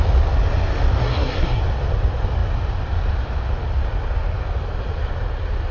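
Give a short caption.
Boeing 737 jet engines at takeoff power during the takeoff roll.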